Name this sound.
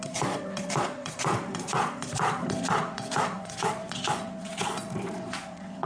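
knife chopping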